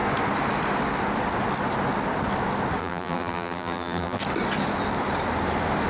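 Steady outdoor background hiss, with a quick cluster of three sharp clicks a little under four and a half seconds in and faint high chirps just before them.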